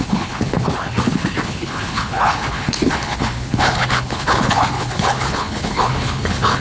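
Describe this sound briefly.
Hoofbeats of an Appendix Quarter Horse running loose on the dirt of an arena: many irregular thuds that come and go as he passes along the fence.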